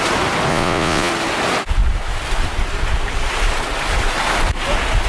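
Sea water rushing and breaking along a sailing catamaran under way in choppy seas, with wind buffeting the microphone. About one and a half seconds in, the sound cuts to a louder, gustier stretch with a low wind rumble.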